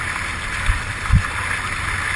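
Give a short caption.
Steady rush of water along the hulls of a Stunt S9 catamaran under sail, with low wind rumble on the microphone.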